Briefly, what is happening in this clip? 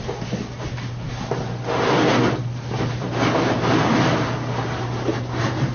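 Scattered knocks and clatter of objects being handled.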